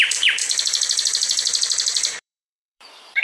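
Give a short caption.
A sikatan londo songbird singing in varied phrases, each a fast run of repeated chirps or trills.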